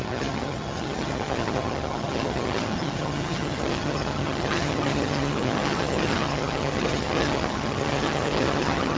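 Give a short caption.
Freight cars of a long train rolling past at speed: a steady rumble with the wheels clicking over rail joints throughout.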